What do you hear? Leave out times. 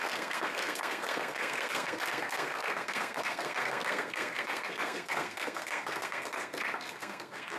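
Audience applauding.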